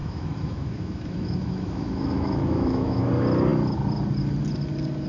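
Crickets chirping in a steady pulsing trill, while a low droning sound with a few pitches swells up from about one and a half seconds in and fades away again a couple of seconds later.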